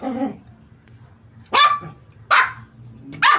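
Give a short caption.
Puppy barking.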